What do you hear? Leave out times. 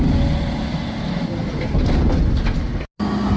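Big farm tractor engines running steadily while trailers tip silage at the clamp.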